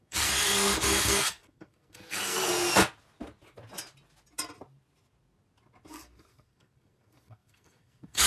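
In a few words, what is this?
drill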